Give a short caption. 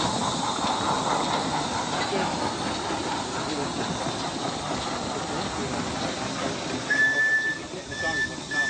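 Live-steam Gauge 3 model steam locomotive hissing steadily.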